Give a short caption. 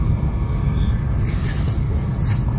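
Steady low rumble of a moving passenger train, heard from inside the carriage.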